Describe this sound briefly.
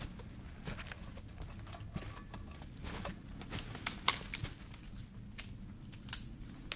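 Dry twigs and pine litter crackling and snapping, with scattered knocks of wood, as a dead pine log is hauled over rocky ground.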